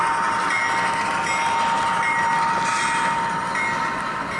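Model freight train running past behind its CSX diesel locomotives: wheels rolling on the track with a steady high hum and a light click about every three-quarters of a second.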